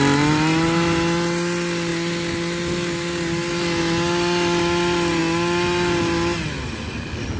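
Makita 26cc two-stroke brush cutter engine revved up to full throttle and held steady for several seconds. Near the end the throttle is let off and the engine drops back.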